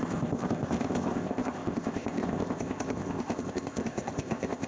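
An engine running steadily with a rapid, even chugging beat of about ten pulses a second.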